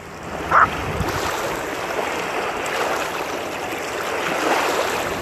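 Small waves lapping and washing over a pebble shore, with a steady rush of water and light wind. About a second in there is one brief, high-pitched blip, louder than the water.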